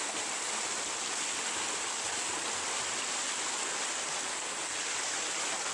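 Steady splashing of pool water from a swimmer kicking and stroking freestyle close by.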